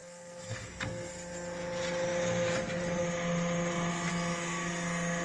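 Hydraulic metal-chip briquetting press running with a steady hum while metal chips pour into its steel hopper; the sound grows louder about two seconds in.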